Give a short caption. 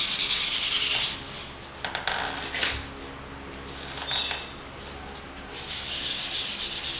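Fine sanding sponge rubbing back and forth over dried Bondo glazing putty on a painted wooden column.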